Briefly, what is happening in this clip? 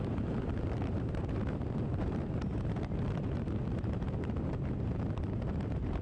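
Wind rushing steadily over the microphone of a camera on a moving Kymco AK550 scooter, with engine and road noise underneath.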